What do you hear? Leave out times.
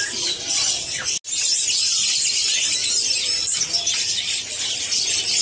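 Many caged songbirds chirping and twittering at once, making a dense, high, busy chorus.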